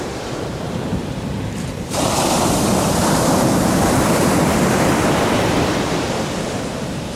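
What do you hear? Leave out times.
Ocean surf.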